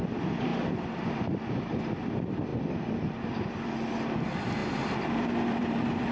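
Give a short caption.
Diesel engine of a 70-ton rotator wrecker running steadily with a constant low hum while its boom crane is in use.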